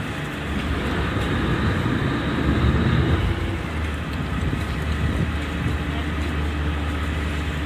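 Lifeboat's diesel engines running with a steady low drone, under a rush of wind and water noise.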